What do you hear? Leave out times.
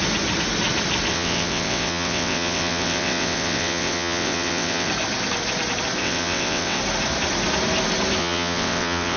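Mercedes-Benz M112 3.2-litre V6 petrol engine idling steadily.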